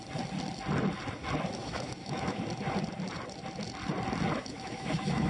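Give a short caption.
Racing road bicycle in motion, heard through a camera clamped to its handlebars: a fast, continuous rattle and clicking from the bike and mount over the road, with swells of low rumble now and then.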